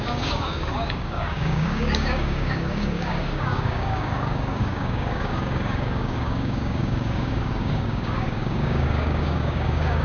Huamei Market, Xitun Dist., Taichung City - walking in the Evening market
walking in the Evening market, Traffic sound
29 April 2017, 18:22